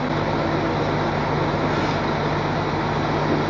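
Heavy engine running steadily with a constant low hum, no change in speed.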